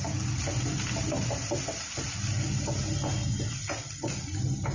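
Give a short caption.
Chopped onions, tomatoes and green chilies sizzling in a frying pan while a wooden spoon stirs them, with light taps and scrapes of the spoon against the pan.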